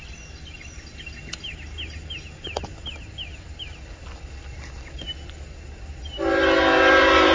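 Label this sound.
train horn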